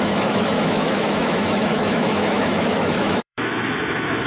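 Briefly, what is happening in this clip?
Combined rice milling unit running: a loud, steady mechanical din of motors, fans and grain moving through the milling machinery, with a faint steady hum.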